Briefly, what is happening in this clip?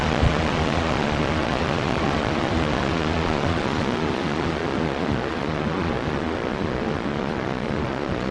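Steady rushing wash of breaking ocean surf mixed with wind.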